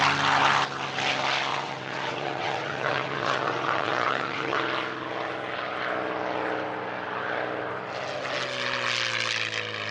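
North American P-51 Mustang's Packard Merlin V-12 engine and propeller running as the fighter flies by, a loud, steady drone whose pitch falls from about eight and a half seconds in.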